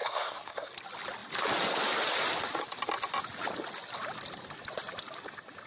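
Lake water sloshing and splashing around an elephant as it wades or swims, with a louder rush of splashing about one and a half seconds in that lasts about a second, then smaller splashes and clicks.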